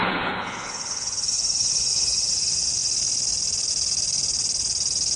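Cicada buzzing: a steady, shrill, high drone with a fine rapid pulse that starts about half a second in as the sound before it fades away.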